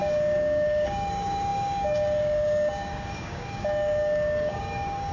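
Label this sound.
crossing alarm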